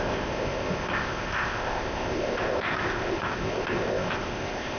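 Chalk tapping and scratching on a chalkboard while writing: faint, irregular light ticks, about two a second.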